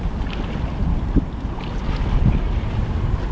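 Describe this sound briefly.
Wind buffeting the microphone: a steady low rumble.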